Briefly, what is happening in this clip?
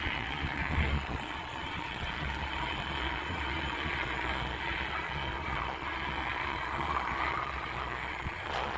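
Bicycle rolling along a paved road: steady tyre and road noise with wind rumbling on the microphone and a faint steady hum under it.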